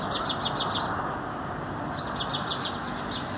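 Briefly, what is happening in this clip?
A male sunbird singing.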